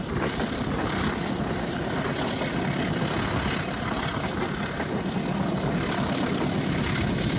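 A CC203 diesel-electric locomotive's engine running steadily with the rumble of the train in motion, growing a little louder near the end.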